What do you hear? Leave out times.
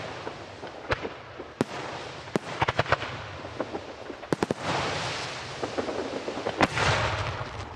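Aerial fireworks display.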